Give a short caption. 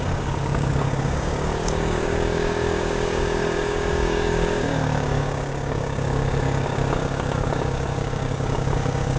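Nova Motors GT4 scooter engine running under way.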